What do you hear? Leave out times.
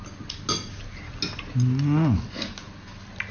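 Metal fork and spoon clinking against a ceramic soup bowl a few times during eating, sharp single clicks with gaps between them.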